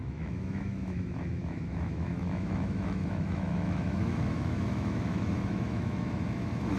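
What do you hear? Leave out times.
A pack of motocross dirt bikes racing, many engines running together.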